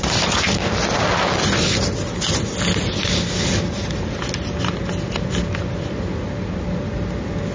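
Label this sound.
paper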